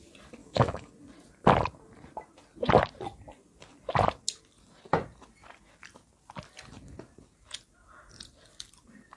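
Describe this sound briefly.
Close-miked gulping of water from a glass.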